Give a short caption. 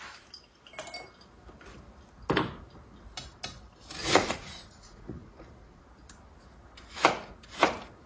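A handful of separate soft knocks and taps of food preparation on a wooden cutting board and kitchen worktop: a knife cutting lemon, ginger root handled, a glass picked up and set down.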